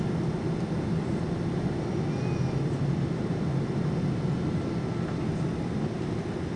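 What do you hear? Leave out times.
Steady in-cabin noise of a Boeing 787-9 on descent.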